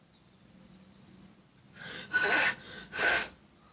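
Three short, breathy puffs of a person's breath about halfway through, after a near-quiet start.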